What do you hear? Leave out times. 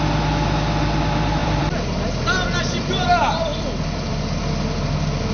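Diesel engine of an asphalt paver running steadily at a road-paving site.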